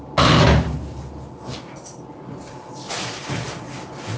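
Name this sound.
washing machine lid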